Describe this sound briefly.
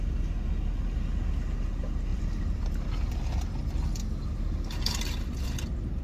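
Steady low rumble inside a pickup truck's cab.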